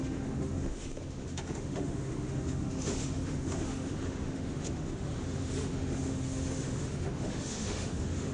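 Steady low rumble of wind on the microphone and moving water, with a steady low hum underneath and a few faint ticks.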